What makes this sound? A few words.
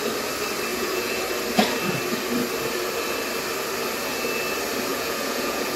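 room tone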